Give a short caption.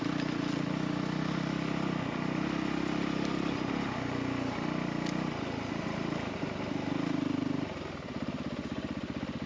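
Honda CRF450RL's single-cylinder four-stroke engine running steadily on a trail ride. Its note drops out briefly a few times.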